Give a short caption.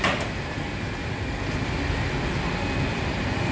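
Steady hum of bakery machinery, broken by three sharp clanks of perforated metal baking trays being handled as loaves are tipped off them.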